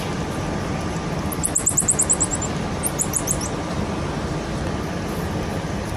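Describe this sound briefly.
Common marmosets giving two quick runs of short, very high-pitched falling chirps.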